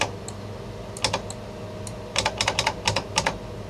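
Computer keyboard's Tab key tapped repeatedly to cycle a selection: a tap near the start, another about a second in, then a quick run of taps between about two and a half and three and a half seconds in.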